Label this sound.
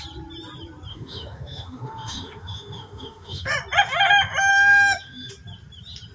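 rooster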